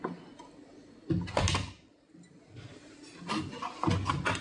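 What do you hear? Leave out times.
Workbench handling sounds: repeated irregular knocks and clatter of tools and parts.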